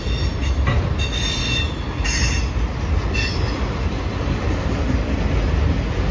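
Freight train of autorack cars rolling past: a steady low rumble of wheels on rail, with several short high-pitched wheel squeals in the first half.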